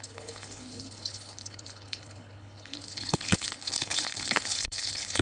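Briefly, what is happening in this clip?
Tadka spices frying in hot mustard oil in a kadhai.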